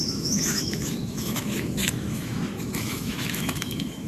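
Forest ambience: scattered small crackles and rustles over a steady low rumble, with a short high chirp lasting about a second at the start.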